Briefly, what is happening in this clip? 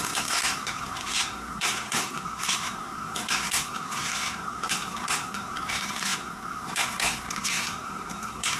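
Clear plastic slim CD cases clicking and clacking against one another as they are handled and pulled apart.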